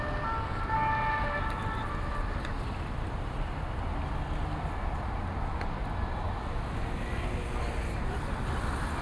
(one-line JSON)
{"title": "Place de la Concorde, Paris, France - (382) Traffic at Champs-Élysées", "date": "2018-09-27 16:53:00", "description": "Recording from Place de la Concorde - heavy traffic horns and sirens at Champs-Élysées.\nrecorded with Soundman OKM + Sony D100\nsound posted by Katarzyna Trzeciak", "latitude": "48.87", "longitude": "2.32", "altitude": "33", "timezone": "Europe/Paris"}